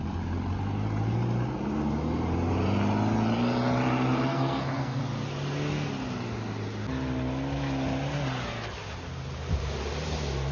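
Off-road 4x4 engine revving hard while driving in sand, its pitch climbing over several seconds, dropping back, then climbing again before easing off. A sharp knock about nine and a half seconds in.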